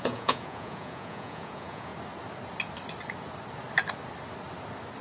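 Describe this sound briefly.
Sharp clinks and taps of glass canning jars and a metal utensil against a large aluminium pot as the jars are handled.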